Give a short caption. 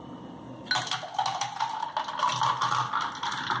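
Falsa juice poured from a jug into a stemmed glass, splashing steadily as the glass fills.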